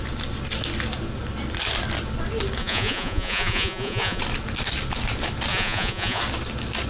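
Foil trading-card pack being torn open and its wrapper crinkled by hand: an irregular run of crackles and rustles, the sharpest about one and a half seconds in.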